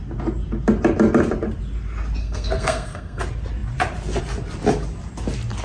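Light clicks and knocks of objects being handled, a quick run of them about a second in, then a few single ones spread out.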